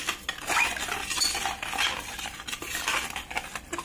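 Metal kitchen tongs stirring sugar water in a plastic bowl to dissolve the brown sugar, with irregular light clicks and clinks of the metal against the bowl.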